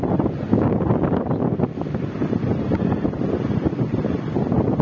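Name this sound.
vehicle engine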